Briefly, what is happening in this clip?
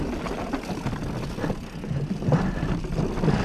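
Mountain bike rolling fast over wooden boardwalk slats and cobbled rock: tyres drumming and clattering on the wood and stone.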